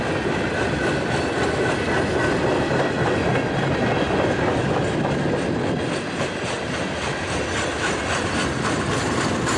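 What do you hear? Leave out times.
Norfolk Southern manifest freight cars, covered hoppers and autoracks, rolling past close by: a steady rumble with the clatter of steel wheels over the rail joints.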